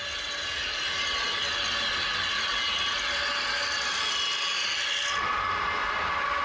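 Whirring gear noise of a radio-controlled scale fire truck's electric drive and gearbox as it drives past close by, growing louder. About five and a half seconds in it gives way abruptly to a steady, pitched horn-like tone.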